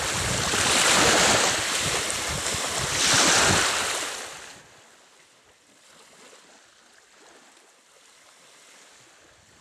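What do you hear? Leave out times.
Rushing outdoor noise of wind and sea surf that swells into three loud surges.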